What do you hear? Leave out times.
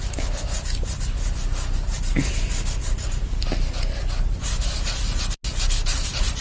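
Felt-tip marker tips scratching across paper in many quick, short strokes as two people draw together.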